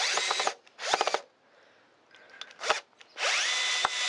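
Bosch PSB 1800 LI-2 18-volt cordless drill/driver driving a wood screw into a pre-drilled 3 mm pilot hole in pine. The motor whines in three short trigger bursts, each rising in pitch as it spins up, then runs steadily for a longer stretch from about three and a half seconds in as the screw goes home.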